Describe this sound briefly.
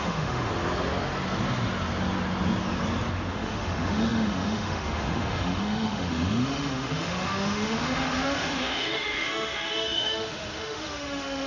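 Triumph Daytona 675's three-cylinder engine revving hard during a burnout, the rear tyre spinning on the pavement.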